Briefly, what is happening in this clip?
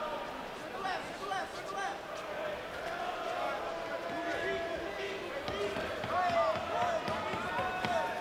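Indistinct shouting voices from around the MMA cage, some calls held, over fight-night arena ambience.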